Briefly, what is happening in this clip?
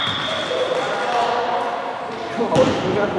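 Basketball play on a hardwood gym floor: the ball bouncing amid players' voices.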